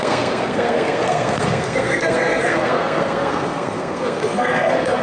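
Futsal ball being kicked on an indoor court, with a sharp thud about a second in and a louder one near the end, ringing in a large echoing hall over the chatter of players and spectators.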